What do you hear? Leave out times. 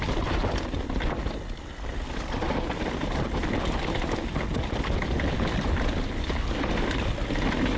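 Mountain bike riding over a rough trail: a continuous rumbling, rattling noise from the bike and tyres.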